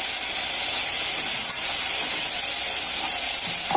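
Puri deep-frying in hot oil in an iron kadai: a steady sizzling hiss. A short knock near the end.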